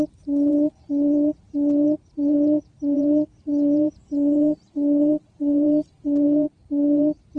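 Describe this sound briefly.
Quail lure call.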